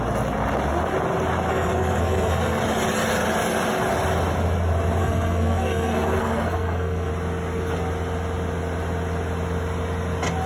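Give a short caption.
Caterpillar 262D skid-steer loader's diesel engine running steadily as the machine drives and turns.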